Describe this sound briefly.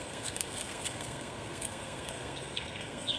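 Thin twigs being handled and bent by hand: a few sharp ticks and snaps.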